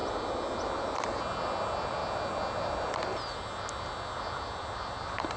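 Steady outdoor ambience hiss over open farmland, broken by three short sharp clicks: about half a second in, about two and a half seconds in and near the end.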